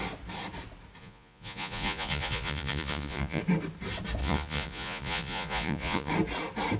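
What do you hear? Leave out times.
A cloth wiping oil finish onto a wooden box: continuous rubbing of cloth on wood.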